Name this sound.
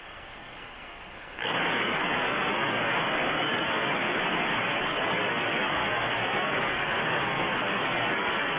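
static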